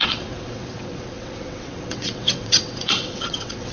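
Light metallic clicks and clinks of a stainless steel cap being fitted onto a piston-cylinder assembly and a hex driver engaging its screw. A couple of clicks come shortly in, then a run of sharp ticks about two to three seconds in.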